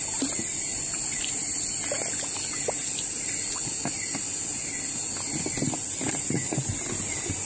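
Steady high-pitched drone of night insects, with a faint chirp repeating about twice a second. Scattered small splashes and drips of water come from a scoop net being worked in a shallow stream, most of them in the second half.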